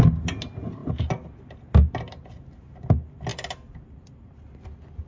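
Socket ratchet tightening a motorcycle's oil drain plug: irregular metal clicks and knocks, with a short fast ratcheting rattle about three seconds in.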